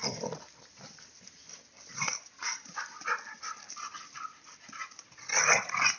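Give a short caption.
Two dogs play-fighting and growling at each other in short, irregular bursts.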